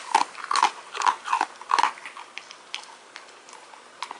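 Dachshund crunching dry kibble as it eats from a hand: a quick run of sharp crunches over the first two seconds, then only a few faint clicks.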